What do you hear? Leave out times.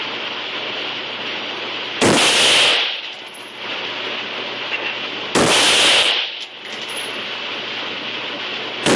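Bushmaster AR-15 rifle firing single shots, about a dozen.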